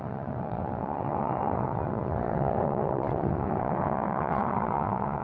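A vehicle passing by, its tyre and engine noise swelling over a couple of seconds and then fading.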